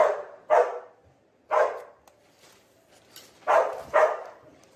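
A dog barking: about six short barks, several of them in quick pairs.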